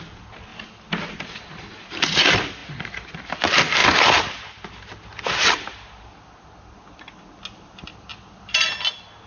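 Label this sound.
paper packaging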